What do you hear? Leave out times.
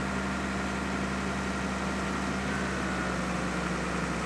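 Nissan UD2000 rollback's diesel engine idling steadily, driving the hydraulics as the Jerr-Dan wheel lift is lowered and raised. The engine note dips and recovers a few times as the hydraulics take load, with a faint whine and a couple of light clicks from the lift mechanism.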